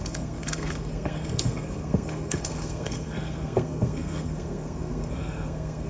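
Scattered light clicks and clacks of black mussel shells knocking together as they are picked through by hand, over a faint steady low hum.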